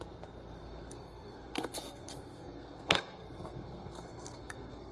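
Kitchen items being handled on a countertop: a few light clicks and taps, with one sharper knock about three seconds in, over a low steady hum.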